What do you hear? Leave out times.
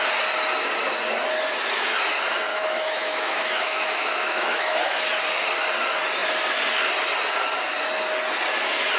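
Shark Duo slim upright vacuum cleaner running on carpet.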